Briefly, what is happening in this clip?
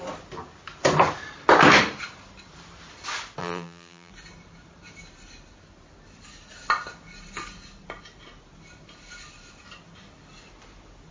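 Shoulder plane shaving the cheeks of a wooden tenon: a run of short strokes.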